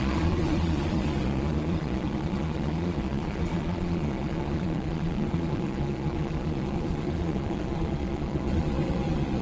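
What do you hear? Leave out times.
A Mercedes-Benz O405 city bus heard from on board: its engine running under way, the low drone swelling and easing off a few times as the bus pulls and slows.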